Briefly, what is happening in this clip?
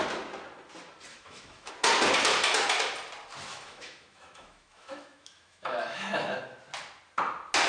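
A wooden batten being worked by hand.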